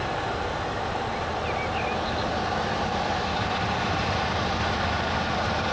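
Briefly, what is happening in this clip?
Heritage diesel locomotive engine working under power, a steady low drone that grows gradually louder as the train approaches.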